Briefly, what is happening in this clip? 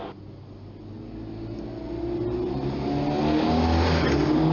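Lamborghini sports car engines revving as the cars accelerate, pitch rising and falling through gear changes.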